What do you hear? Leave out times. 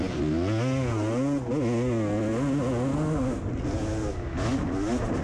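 1988 Suzuki RM250's single-cylinder two-stroke engine being ridden hard on a rough dirt track, its pitch rising and falling again and again as the throttle opens and closes through corners and straights, with short rushes of noise over the top.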